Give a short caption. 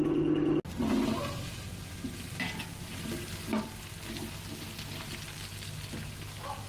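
A loud, steady engine-like hum. After a sudden cut, sliced onions fry in oil in a large aluminium pot with an even, quieter sizzle and a couple of sharp clinks from the metal ladle.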